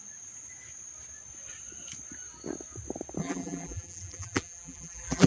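Insects trilling in one steady high tone over the quiet riverside. Faint low sounds come about three seconds in, and a few sharp clicks come near the end.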